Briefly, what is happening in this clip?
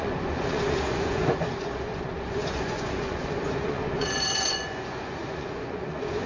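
Class 117 diesel multiple unit heard from the driving cab while running: a steady drone of the underfloor diesel engines and wheels on the rails, with a few light rail-joint clicks.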